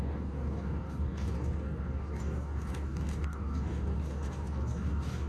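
Steady airliner cabin noise inside an Airbus A321 in flight: a deep, even rumble of the engines and rushing air, with a couple of faint steady tones above it.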